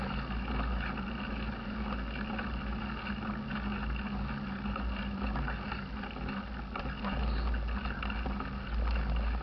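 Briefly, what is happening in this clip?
Mountain bike rolling along a paved road: wind rumbling on the bike-mounted microphone over a steady hiss of tyres and riding noise.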